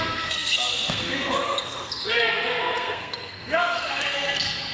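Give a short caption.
Live sound of an indoor basketball game: a basketball bouncing on a hardwood court among players' shouts, echoing in a large gym.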